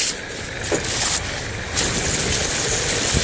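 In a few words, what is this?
pressure washer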